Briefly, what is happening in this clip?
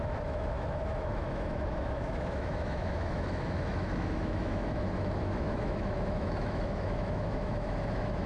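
Steady running noise of a moving road vehicle: a low rumble with a constant hum, unchanging, with no distinct events.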